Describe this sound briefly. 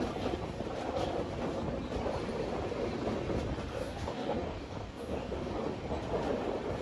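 Express train running on the track, heard from on board: a steady rumble of coaches rolling, with wheels clattering over rail joints.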